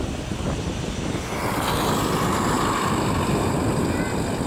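Twin-engine jet airliner's engines running as it turns on the runway and taxis, the jet noise growing about two seconds in as the engines come round toward the microphone. A gusty rumble of wind on the microphone runs underneath.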